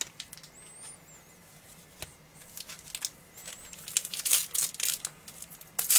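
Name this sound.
card pack wrapper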